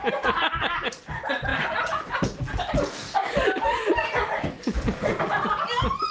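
Kids laughing and calling out excitedly while running about, with many quick thumps and footfalls on a wooden floor mixed in.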